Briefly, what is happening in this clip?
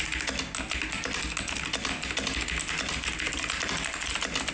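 Continuous fast typing on a Comanro S100 full-size mechanical keyboard with Kailh Blue clicky switches: a dense stream of sharp clicks.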